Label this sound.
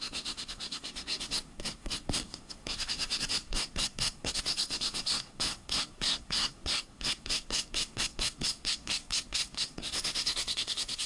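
nail buffer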